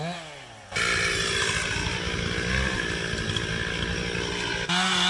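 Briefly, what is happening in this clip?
Two-stroke chainsaw running at high revs as it cuts into a tree limb, its pitch dipping and recovering as it bites into the wood.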